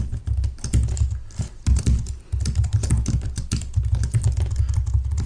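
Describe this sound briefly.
Typing on a computer keyboard: a fast, irregular run of key clicks.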